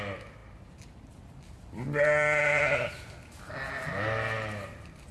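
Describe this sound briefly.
Sheep bleating.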